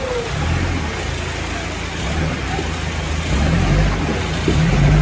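Modified off-road jeep's engine running at low revs as it crawls through a rocky stream, over the steady rush of flowing water. The engine note grows louder and rises about four seconds in as the driver gives it more throttle.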